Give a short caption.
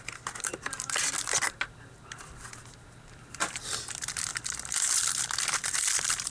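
Shiny foil wrapper of a hockey card pack being torn open and crinkled by hand.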